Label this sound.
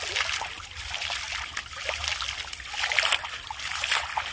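cast net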